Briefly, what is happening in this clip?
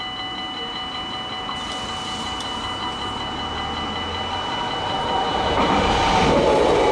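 Dutch level-crossing bells ringing rapidly and steadily while an NS passenger train passes.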